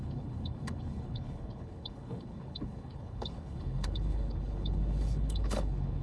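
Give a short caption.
Steady road and engine rumble inside a car's cabin.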